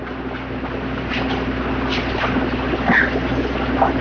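Steady low mains hum and hiss of a lecture-hall cassette recording between sentences, slowly rising in level, with a few faint clicks.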